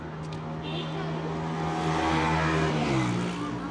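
A motor vehicle passing close by: its engine note grows louder to a peak a little past the middle, then drops in pitch as it goes past.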